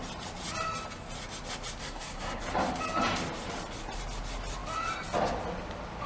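Abrasive cloth rubbed in quick repeated strokes along the edge of a steel scythe blade, a dry scratchy rubbing that smooths off paint, varnish and grind marks before the edge is peened.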